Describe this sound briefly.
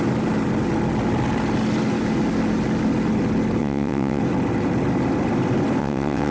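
Yak-52's nine-cylinder Vedeneyev M-14P radial engine and propeller running steadily under power.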